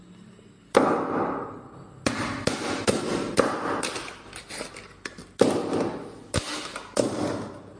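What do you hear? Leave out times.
A hammer striking a cheap mobile phone's metal frame on wooden floorboards.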